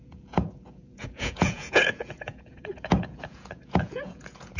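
A large kitchen knife slicing cucumber on a plastic cutting board: the blade knocks sharply against the board about once a second, unevenly spaced.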